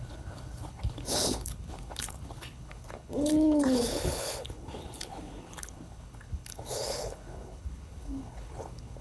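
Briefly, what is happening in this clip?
Close-miked chewing of rice and curry eaten by hand, with wet mouth clicks and lip smacks throughout.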